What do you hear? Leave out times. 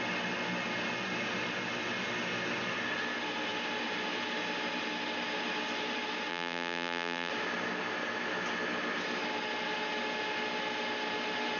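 Metal lathe running under power with a steady gear whine, machining a round metal bar.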